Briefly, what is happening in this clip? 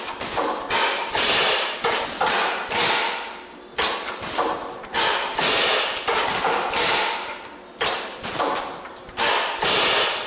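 Cylinder-driven test rig cycling.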